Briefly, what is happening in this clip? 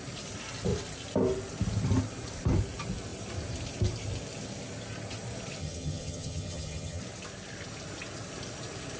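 Kitchen tap running steadily into a sink as a chopping board is rinsed, with a few knocks against the sink.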